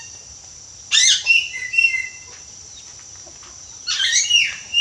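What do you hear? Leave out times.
Bird calls.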